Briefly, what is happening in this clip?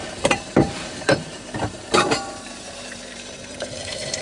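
Dishes, cutlery and glasses clinking and knocking in a string of sharp clinks.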